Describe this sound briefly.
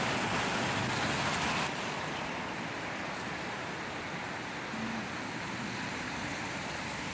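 City street ambience of road traffic: a steady wash of passing-car noise.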